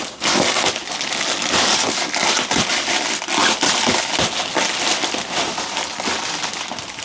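Plastic wrap around a roll of thermal wool insulation crinkling and rustling as it is handled, with frequent sharp crackles.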